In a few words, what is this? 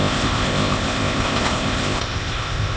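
truck engine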